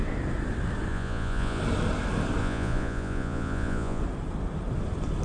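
Steady riding noise from a KTM RC 200 motorcycle on the move: wind rushing over the microphone with the engine and tyres running underneath at an even speed.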